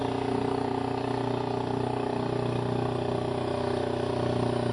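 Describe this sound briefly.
An engine running steadily at constant loudness.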